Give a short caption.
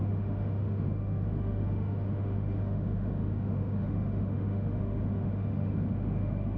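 Steady drone inside the cabin of an E3 series Shinkansen car standing at the platform.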